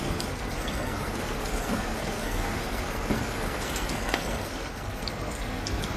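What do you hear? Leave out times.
Steady running water rinsing a waterlogged cloth garment in a stainless steel tray, with a few faint drips and taps.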